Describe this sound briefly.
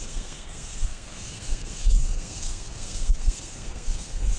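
Handheld duster scrubbing marker writing off a whiteboard in repeated rubbing strokes, a continuous scratchy swish that swells and falls, with dull low knocks from the board as it is pressed.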